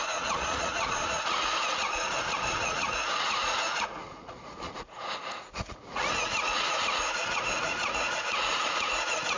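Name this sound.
motorcycle starter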